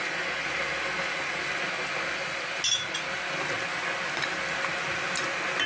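Metal spoon clinking against the pan and bowl while tomato paste is spread over pork ribs stewing in the pan, once about three seconds in and several times near the end, over a steady hiss.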